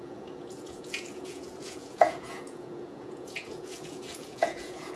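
Knife slicing through a smoked beef flat on a wooden end-grain cutting board, the blade knocking against the board a few times, loudest about two seconds in and near the end.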